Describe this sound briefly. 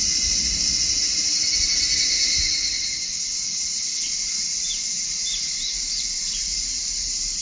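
Cicadas shrilling in a dense, steady high-pitched chorus in summer woodland.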